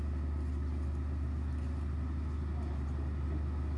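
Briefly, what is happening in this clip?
Komatsu D58E bulldozer's diesel engine running with a steady low drone.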